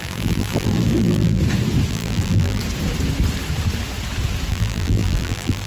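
Steady rain falling, with a low rumble of thunder that swells about a second in and then fades in uneven pulses.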